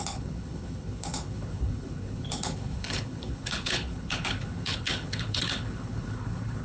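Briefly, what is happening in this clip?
Typing on a computer keyboard: scattered keystrokes.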